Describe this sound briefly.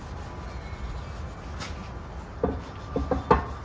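Fine steel wool rubbed back and forth by hand along the bare steel arm of a century-old metal shear, a steady scratchy rasp: the final polish after rust removal.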